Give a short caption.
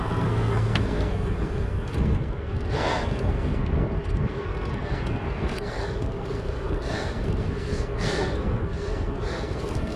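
Wind buffeting an action camera's microphone as a bicycle is ridden fast on a paved road, with the tyres rolling on asphalt and occasional knocks from bumps.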